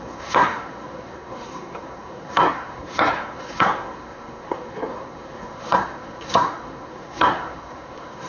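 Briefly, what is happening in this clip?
Knife slicing peeled garlic cloves on a wooden cutting board.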